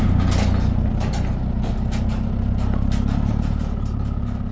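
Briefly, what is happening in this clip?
An engine running loud and close, with a low, steady hum and some rattling.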